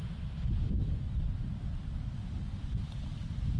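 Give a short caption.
Wind buffeting the microphone.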